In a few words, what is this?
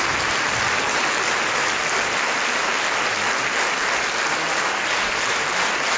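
audience applause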